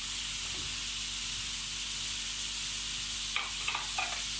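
Chopped cabbage, green capsicum and carrots sizzling steadily in hot oil in a pan as they begin to fry, with a few short knocks of the metal spatula against the pan a little after three and a half seconds in.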